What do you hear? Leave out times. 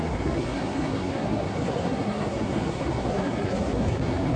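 Steady din of a fruit-canning line's washing and grading machinery running, with a thin, steady high whine through it.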